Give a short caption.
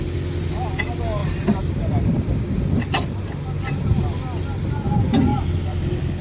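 A heavy diesel engine running steadily.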